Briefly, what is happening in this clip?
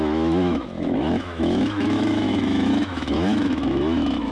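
Dirt bike engine being ridden.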